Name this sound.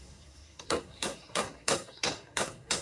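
hand tool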